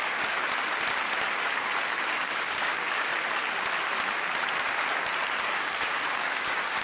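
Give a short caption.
Audience applause.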